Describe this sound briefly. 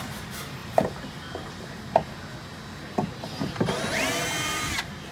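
Cordless drill-driver backing out screws under a boat's bench seat.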